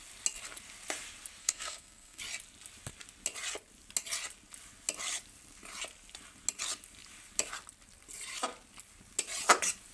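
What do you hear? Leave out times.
Metal spatula stirring banana flower and potato curry in a metal kadai, with irregular scrapes and clinks against the pan over a faint sizzle.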